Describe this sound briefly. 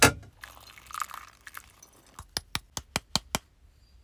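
Kitchen handling sounds.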